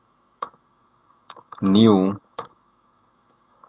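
A few sharp, isolated clicks of computer keys being pressed, about a second apart, as code is entered with autocomplete.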